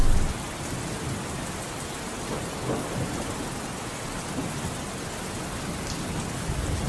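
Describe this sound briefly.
Steady rain falling.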